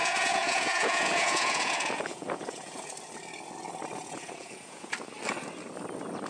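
African elephant trumpeting, a brassy call with several held tones that stops about two seconds in. After it comes a quieter stretch with a few faint clicks.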